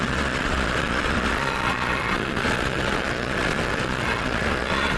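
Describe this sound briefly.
Kia Bongo III refrigerated truck's engine running as the truck drives slowly around inside a large shed.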